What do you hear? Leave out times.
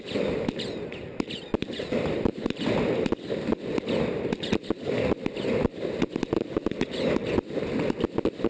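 Fireworks fired at close range: a rapid, unbroken volley of bangs as shots launch and burst overhead.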